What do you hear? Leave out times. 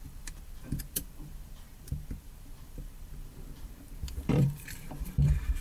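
Small clicks and light metallic rattles from handling a Blue Yeti microphone's circuit board and metal body during soldering.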